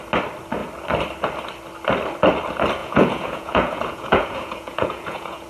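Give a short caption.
Boxing gloves punching a hanging heavy bag.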